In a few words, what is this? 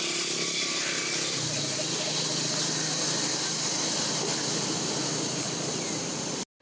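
background noise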